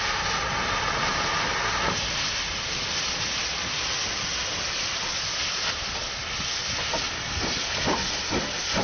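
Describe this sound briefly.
GWR 'Large Prairie' 2-6-2T tank locomotive No. 4160 letting off steam.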